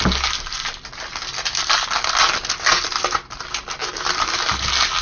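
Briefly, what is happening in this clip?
Foil wrappers of trading-card packs (2016-17 Panini Select Soccer) crinkling and tearing as they are opened by hand, in irregular crackles with a few soft knocks.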